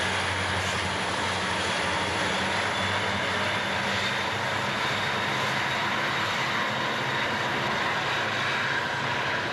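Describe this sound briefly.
EMD diesel locomotives hauling a freight train past, with engines running in a steady drone under a high whine and freight cars rolling on the rails.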